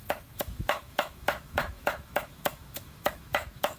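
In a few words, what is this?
knife chopping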